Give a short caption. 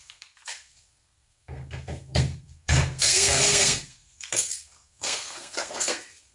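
Cordless drill-driver working into a steel reinforcing plate on a sandwich-panel bathroom wall. The motor runs in several short bursts.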